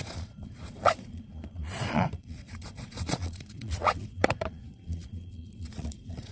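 Kitchen knife cutting a red onion on a plastic cutting board: a handful of sharp taps of the blade on the board, with a longer tearing crunch about one and a half seconds in.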